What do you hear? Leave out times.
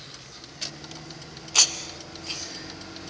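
Steady low hum of a car driving, heard from inside the cabin.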